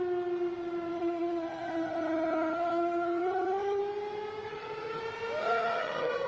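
Emergency-vehicle siren in a slow wail: its pitch sinks gently for about three seconds, then climbs steadily. Two short wavering tones rise over it, about one and five seconds in.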